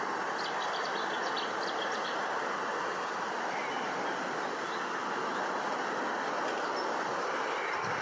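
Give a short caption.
Steady outdoor background noise, an even rushing hiss.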